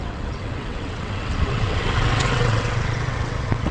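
A motor vehicle passing by: its engine hum and road noise build up, peak about halfway through, and fade again.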